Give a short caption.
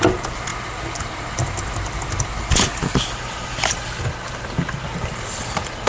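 Handling noise: a few scattered knocks and clicks as the webcam is moved and things are set down, over a steady low hum.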